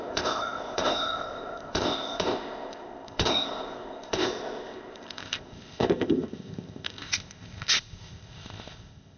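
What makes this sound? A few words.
pistol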